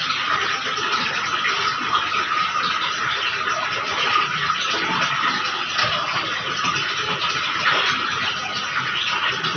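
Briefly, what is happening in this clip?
Eating rice by hand: soft chewing and small clicks of fingers and food on a plate, over a steady background hiss with a constant faint high tone.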